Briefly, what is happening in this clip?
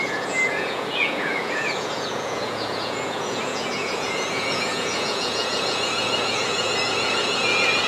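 Birds chirping.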